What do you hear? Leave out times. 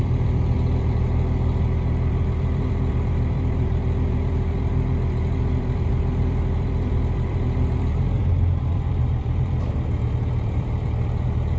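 The truck's Cummins diesel engine idling steadily while the hydraulic side discharge auger is raised.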